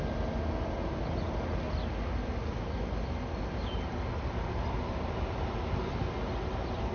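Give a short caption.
Rear pair of Union Pacific diesel-electric locomotives, the distributed-power units of a container train, running as they pull away, with a steady low rumble of engines and wheels on rail that slowly fades.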